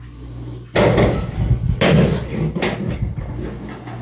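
Sheet-metal door being unlatched and opened: a sharp clack about a second in, then a louder clank a second later, trailing off into a fainter rattle.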